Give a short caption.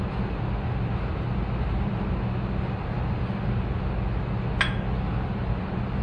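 A steady low machine hum.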